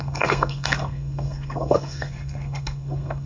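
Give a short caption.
Pages of a glossy paper booklet being flipped and handled: a few short rustles.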